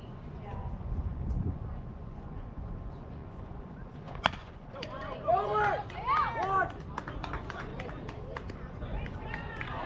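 A baseball bat cracks against a pitched ball once, sharply, about four and a half seconds in. Voices then shout and cheer loudly for a couple of seconds, and scattered clapping follows near the end.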